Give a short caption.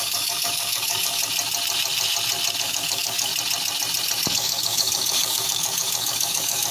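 Small vertical model steam engine with a rotary valve running on live steam. A fast, even patter of exhaust beats sits under a steady high hiss of steam.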